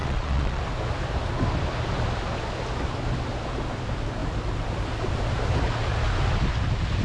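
Steady rush of heavy rain and wind, with a low rumble of wind buffeting the microphone.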